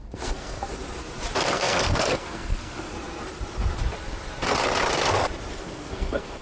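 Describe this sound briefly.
Impact wrench running in four short bursts as it undoes the wheel nuts on a truck axle's wheels.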